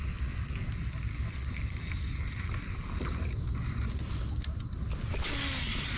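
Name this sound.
fishing reel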